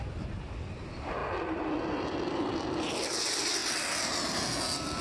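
A fighter jet's engine passing close overhead. The jet roar swells about a second in, then turns louder and harsher from about three seconds in as the jet banks hard.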